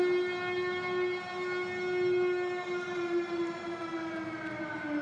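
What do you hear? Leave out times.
A long, loud siren-like wail.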